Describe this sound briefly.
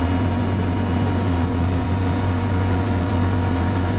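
Diesel engine and drive of a Loglogic Softrak tracked harvester running steadily as it drives through tall grass.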